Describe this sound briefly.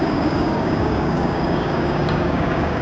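TTC Flexity Outlook articulated streetcar approaching on its street track and passing close by.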